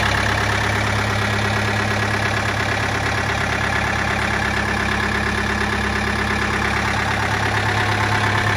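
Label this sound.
tractor engine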